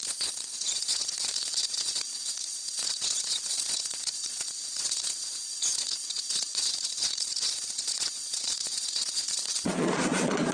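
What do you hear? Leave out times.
Scraping, rustling and small clicks of a stiff plastic mud shield being pushed and bent into place against a UTV's inner fender, over a steady hiss.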